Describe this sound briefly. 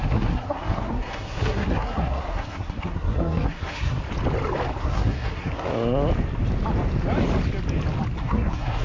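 Steady wind buffeting the camera's microphone over the splash and lap of sea water around a kayak.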